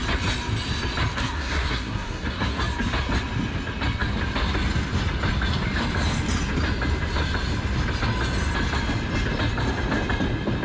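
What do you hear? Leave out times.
A freight train of open gondola wagons rolling past steadily, its wheels clattering over the rail joints in a continuous run of clicks, with a thin steady ringing tone underneath.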